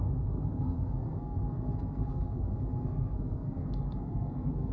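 Steady road and engine rumble inside the cabin of a Fiat 500 being driven.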